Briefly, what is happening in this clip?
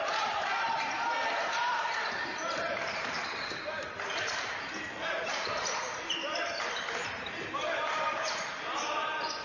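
Live sound of a basketball game on a hardwood court: a ball bouncing, with players and the bench calling out.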